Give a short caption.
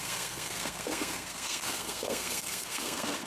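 A gear bag being rummaged through by hand.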